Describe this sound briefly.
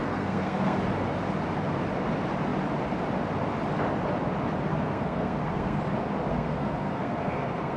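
Small motorboat running as it heads away up the river.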